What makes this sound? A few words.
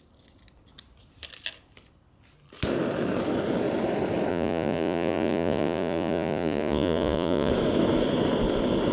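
blowtorch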